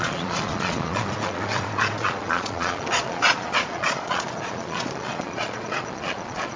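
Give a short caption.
A dog panting hard.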